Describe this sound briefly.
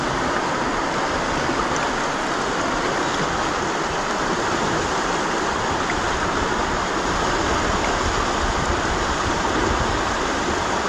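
Steady rush of running water.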